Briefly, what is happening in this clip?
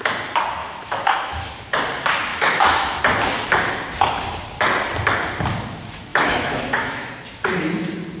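Table tennis rallies: a celluloid ball clicking back and forth off rubber bats and the tabletop, echoing in a sports hall. There are two runs of quick hits.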